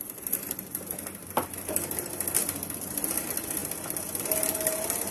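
Currie Electro Drive brushless hub motor, its detached rotor magnets re-glued, spinning up with no rider: a mechanical whirr with light ticking that grows steadily louder. A faint whine rises in pitch over the last couple of seconds as the motor gains speed.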